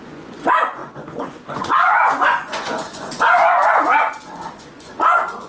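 Miniature Pinscher barking in four loud outbursts: a short bark about half a second in, two longer runs of barks in the middle, and a short bark near the end.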